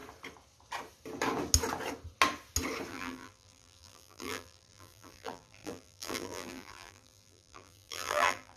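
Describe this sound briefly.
Metal spatula scraping and clinking against a nonstick kadai as mushroom fry is stirred and tossed, in uneven strokes with a few sharp knocks against the pan.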